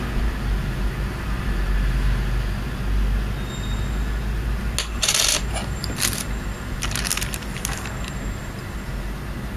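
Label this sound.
plastic bag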